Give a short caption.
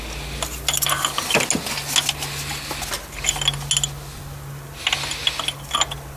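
Small metallic clicks and clinks of a Delphi diesel injector being handled and set into its well in the cylinder head, at irregular moments, with a faint low hum underneath.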